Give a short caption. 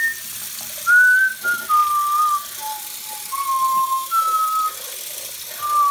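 Someone whistling a slow, wandering tune, one clear note at a time, over a steady hiss.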